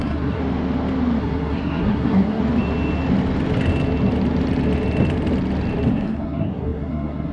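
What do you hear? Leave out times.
Kubota SVL65-2 compact track loader's diesel engine running steadily while it grades, with its backup alarm beeping in three stretches as the machine reverses. There are a few short knocks.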